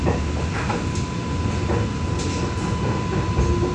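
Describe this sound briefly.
Interior of an Alstom Citadis X05 light rail tram running slowly over curved street track, with a steady running hum and a thin steady tone.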